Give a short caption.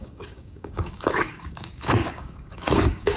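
Soft modelling clay squeezed, pulled apart and pressed by hand into slime, making irregular crackles and sticky clicks.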